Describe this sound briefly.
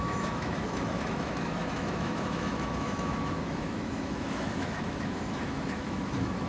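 TCM horizontal hydraulic baler running on shredded paper: a steady mechanical hum from its motor and hydraulic pump, with faint whining tones over it that come and go.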